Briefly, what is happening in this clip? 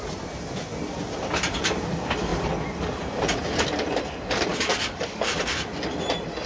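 C11 steam tank locomotive pulling away from a standstill, with a loud hiss of steam from its open cylinder drain cocks and rhythmic exhaust chuffs.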